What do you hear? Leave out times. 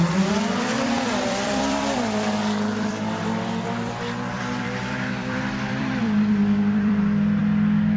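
Two drag-racing cars launching from the starting line and accelerating down the strip.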